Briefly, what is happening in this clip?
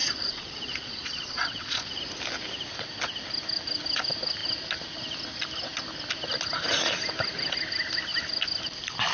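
Insects trilling steadily in a high, fast-pulsing drone, with scattered sharp clicks over it.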